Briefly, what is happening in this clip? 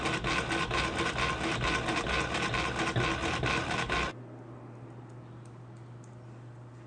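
Industrial post-bed sewing machine with a roller presser foot stitching a nubuck shoe upper.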